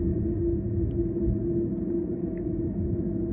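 Freight cars of a BNSF manifest train rolling past: a steady rumble of wheels on rail with a constant low hum.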